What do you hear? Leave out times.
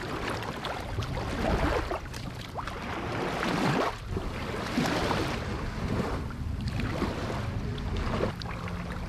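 Shallow seawater sloshing and small waves washing up a concrete boat ramp, surging and easing several times, with wind buffeting the microphone.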